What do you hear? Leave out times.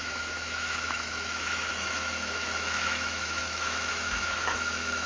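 Boat engine running steadily while under way: an even hum with a thin, steady high tone over it.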